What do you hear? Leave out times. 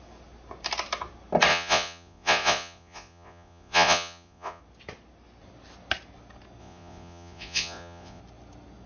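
Socket ratchet wrench clicking as the motorcycle's rear axle nut is tightened.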